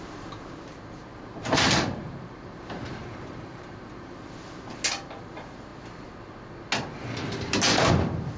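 Metal filing-cabinet drawer: opened with a short sharp clack about five seconds in, then slid shut with a louder, longer clatter about seven and a half seconds in. An earlier loud knock comes about one and a half seconds in.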